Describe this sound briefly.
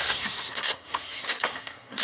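Hand socket ratchet, on an extension and bit, driving the stock screw through the wooden buttstock into the receiver. After a few scattered clicks and a dull knock.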